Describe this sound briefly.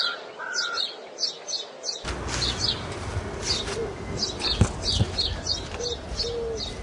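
Small birds chirping, short high calls repeating irregularly.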